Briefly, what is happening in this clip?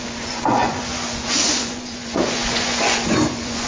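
Glaze-fired ceramic cups being lifted out of an electric kiln, giving about five sharp clinks of pottery against the kiln shelf and other cups, with soft rubbing and handling sounds between them. A faint steady low hum lies under it all.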